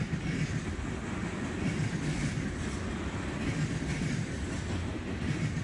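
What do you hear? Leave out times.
Freight train of loaded trash-container cars rolling past close by.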